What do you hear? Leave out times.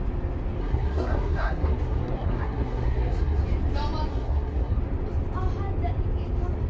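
Moving bus heard from inside the cabin: a steady low engine and road drone with a constant hum over it.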